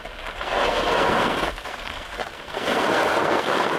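Loose gravel crunching and crackling on a trail, swelling twice, over a low rumble.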